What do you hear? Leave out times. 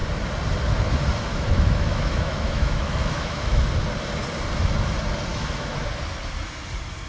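Saab 340B's General Electric CT7 turboprop engines running on the ground.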